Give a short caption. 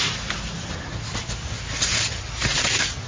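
Grass and weeds being hacked and torn out with a hand blade.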